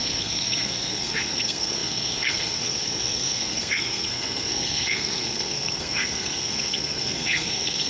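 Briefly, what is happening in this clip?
Steady, high-pitched drone of insects.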